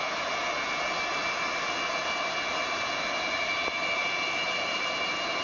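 Turbofan engines of an Antonov An-124 running as the jet taxis. A steady jet whine with a high, even tone sits over a rushing roar.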